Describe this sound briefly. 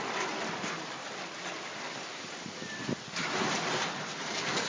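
Heavy cyclone rain pouring down with strong wind.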